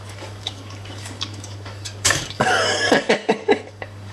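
Fingers picking a toasted Pop-Tart out of a pop-up toaster's slot: a quick run of small clicks and taps in the last second and a half, after a short burst of noise a little over two seconds in. A faint steady low hum sits under the first three seconds.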